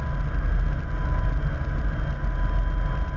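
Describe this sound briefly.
Bell 412 helicopter in flight, heard from inside the cockpit: a loud, steady rotor and turbine rumble with a thin, steady whine on top.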